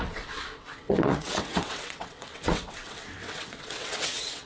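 A flat cardboard box being opened and a photo frame pulled out of its paper and plastic packaging: three sharp knocks of cardboard handling, at the start, about a second in and near three seconds, with bursts of crinkling and rustling between them.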